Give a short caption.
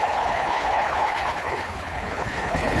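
Freight train of car-carrier wagons passing through a station at speed.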